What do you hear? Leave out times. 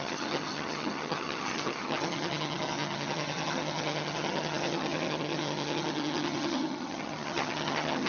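Small steam locomotive working, with steam hissing and its carriages rattling over the track in a clickety-clack.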